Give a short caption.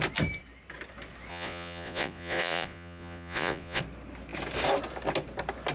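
Plastic dash trim bezel of an NNBS Chevy Silverado being pried off around the radio and climate controls: sharp snaps of its retaining clips letting go.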